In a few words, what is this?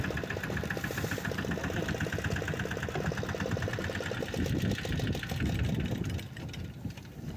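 boat engine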